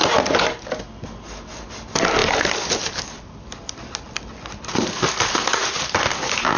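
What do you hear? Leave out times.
Thin plastic carrier bag rustling and crinkling in repeated bursts, with the crackle of aluminium foil takeaway trays, as the trays are pulled out of the bag and handled.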